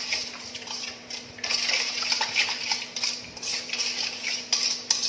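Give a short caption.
Metal spoon stirring a wet mix of sauce, sugar and sesame seeds in a large stainless steel mixing bowl, scraping and clinking against the sides.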